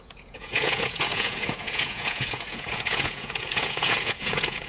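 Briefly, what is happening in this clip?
Crackling, crinkling noise of a fried chicken sandwich being handled and eaten, made of many small crisp clicks.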